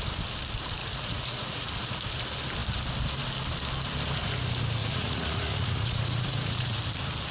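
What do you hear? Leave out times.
Heavy rain pouring down and splashing on a wet street, a steady hiss.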